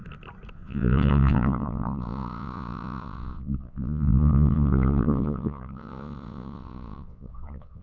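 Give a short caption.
A diver breathing through dive gear.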